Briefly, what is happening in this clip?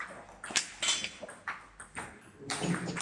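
Table tennis rally: the ball clicks sharply off the bats and the table, back and forth, many times in quick succession, with the hall adding a slight echo.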